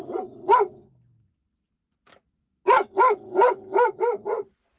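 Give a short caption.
A dog barking in two runs.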